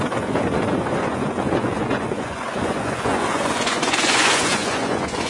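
Light helicopter lifting off close by, its rotor and engine buried under loud wind noise as the rotor downwash blasts the microphone. The rush surges loudest about four seconds in, as the downwash throws debris past.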